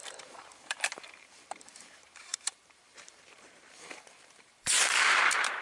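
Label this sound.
gunshot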